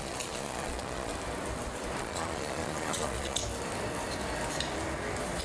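Pork sizzling on a Korean barbecue tabletop grill over a steady low rumble of the grill's overhead ventilation, with scattered clicks of kitchen scissors and tongs against the meat and the metal grill plate.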